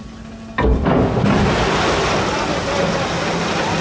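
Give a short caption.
Coal dropping from the bottom doors of HAA hopper wagons into the discharge pit under the track.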